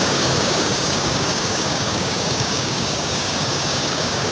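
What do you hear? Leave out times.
Creek water rushing over rocks near a waterfall: a steady, even rush of water.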